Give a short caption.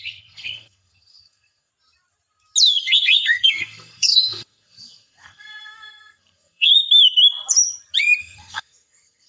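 Chestnut-capped thrush (anis kembang) singing in short bursts of rapid, high whistled and twittering phrases.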